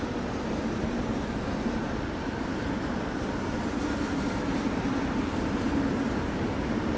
train and car traffic, Muggenhof/Nuremberg
cut effect heard from car traffic on a sunken road, Muggenhof